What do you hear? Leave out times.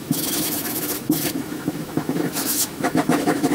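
Pencil scratching faintly on drawing paper in short, quick sketching strokes.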